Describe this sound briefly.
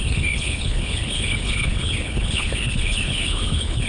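Outdoor tropical ambience: short chirping calls of small birds and insects, repeated throughout, over a low rumbling noise underneath.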